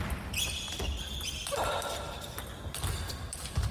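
Celluloid-type plastic table tennis ball being struck by rubber-faced paddles and bouncing on the table during a rally: a run of sharp, irregular clicks, the loudest right at the start, with the echo of a large sports hall.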